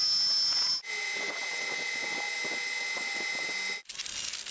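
Metal machining: a lathe runs with a tool held against a spinning steel disc, giving a steady high whine and hiss that changes in pitch about a second in. Near the end a drill press bores into the steel disc with a rougher, scratchier cutting hiss.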